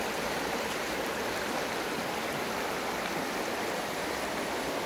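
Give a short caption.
Shallow river running over stones: a steady rush of water.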